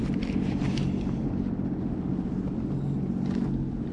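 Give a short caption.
Sea-Doo GTX 170 personal watercraft's three-cylinder Rotax engine running steadily at low speed.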